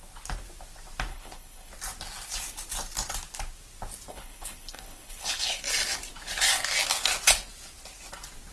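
Paper being peeled and torn off the back of a small picture frame, with crinkling and crackles. The tearing comes in two denser runs, about two to three and a half seconds in and again about five and a half to seven and a half seconds in.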